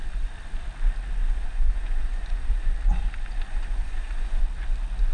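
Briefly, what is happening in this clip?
Wind buffeting a mountain bike camera's microphone at riding speed, with bicycle tyres rolling over a dirt trail and a few small clicks and rattles from the bike.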